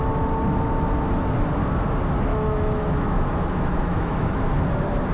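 Ferrari GTC4Lusso's naturally aspirated V12 with a Capristo exhaust running at a steady cruise, its note shifting slightly in pitch now and then. Heavy wind and road noise on the outside-mounted microphone is the loudest part.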